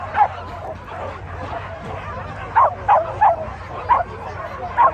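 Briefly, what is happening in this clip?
Hunting dog yelping.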